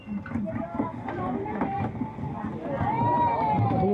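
Background chatter of several people talking, with one voice calling out in a long, drawn-out tone about three seconds in.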